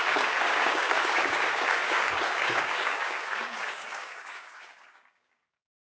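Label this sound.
applause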